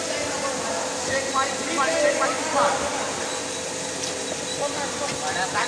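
Voices shouting and calling out around the cage at a combat-sports bout, with crowd chatter behind and a steady faint hum underneath.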